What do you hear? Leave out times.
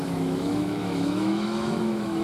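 Engine of a lifted old Ford mud-bogging pickup, revving up and falling back repeatedly as it churns through mud and water.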